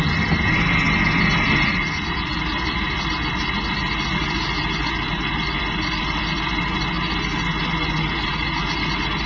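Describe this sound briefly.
Hansen GTR race car heard from inside the cockpit.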